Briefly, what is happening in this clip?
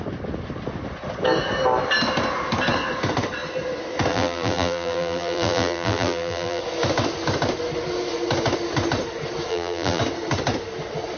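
Amtrak Northeast Regional train, an ACS-64 electric locomotive hauling Amfleet coaches, passing close at speed.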